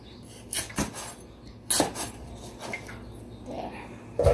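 A few separate knife strikes through green bell pepper onto a wooden cutting board, roughly a second apart, then a louder, duller thump near the end.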